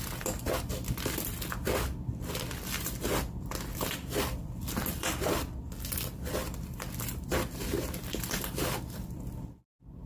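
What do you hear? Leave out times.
Inflated clay-heavy slime being pressed, folded and stretched by hand, giving off a dense, irregular sizzle of small crackles and bubble pops.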